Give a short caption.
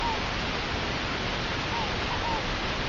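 Open-air rural ambience.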